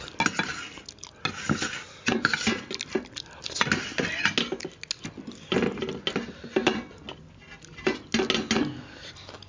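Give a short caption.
Metal spoon scraping and clinking in stainless steel bowls and on steel plates, in many short, irregular clicks and scrapes, mixed with the mouth sounds of eating.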